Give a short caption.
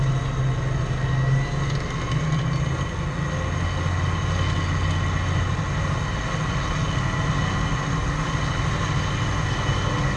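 Off-road vehicle engines running steadily during a winch pull of a Toyota Land Cruiser stuck in a muddy rut.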